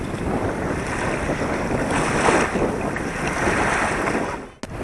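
Strong wind buffeting the microphone, with waves washing on the shore. It swells and eases in gusts and cuts out briefly near the end.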